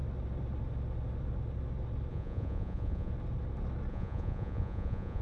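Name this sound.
truck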